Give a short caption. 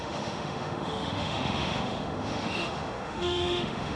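Busy road traffic running past, with vehicle horns sounding several short times.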